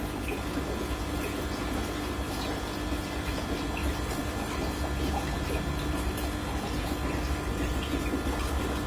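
Steady water circulation and bubbling from the aquarium's water pumps, with a low hum throughout. A sharp click sounds near the end.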